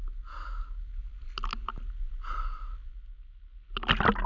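Slow, regular breaths through a snorkel, about one every two seconds, with a few small clicks between them over a low steady rumble of water. About four seconds in comes a loud burst of splashing and water noise.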